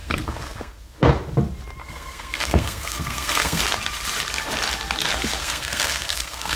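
A ceramic mug set down on a glass-topped table with a sharp thunk about a second in, followed by a couple of lighter knocks. From about halfway through comes a steady crinkling rustle of paper as a wrapped object is unwrapped.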